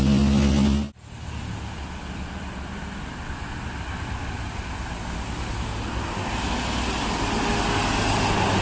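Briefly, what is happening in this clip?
Diesel intercity coaches.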